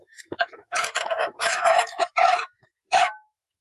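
A person eating ramen: about five short, loud puffs of breath through the lips, together with mouth-open chewing sounds.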